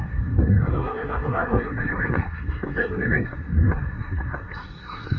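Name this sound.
birds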